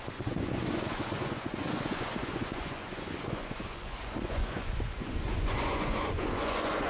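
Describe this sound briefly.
Skis sliding and scraping over snow, with wind rushing across the microphone. The hiss swells louder several times.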